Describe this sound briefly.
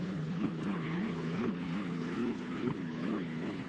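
Unlimited hydroplane engines running at racing speed.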